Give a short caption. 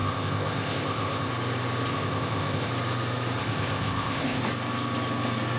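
A one-horsepower electric motor belt-driving a General Motors power steering pump, running steadily with a constant hum. It is pumping oil under pressure up to the centrifuge of a home-built biodiesel processor.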